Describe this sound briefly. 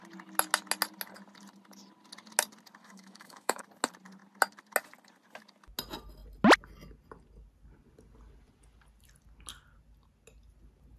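Stainless-steel spoon clinking and scraping against a glazed ceramic bowl, with chewing between the strokes.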